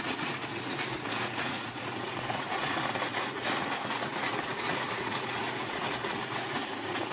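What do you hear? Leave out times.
DIY electric coin-counting machine running, coins rattling through it in a fast, continuous clatter as they are counted.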